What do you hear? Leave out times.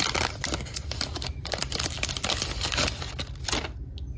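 Foil wrapper of a Topps Series 2 jumbo baseball card pack crinkling and tearing as it is ripped open by hand.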